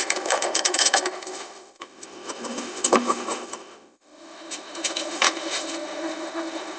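A chef's knife chopping garlic on a wooden cutting board: a quick run of sharp knocks for about two seconds. Then come softer, sparser cutting sounds as the knife goes into raw chicken.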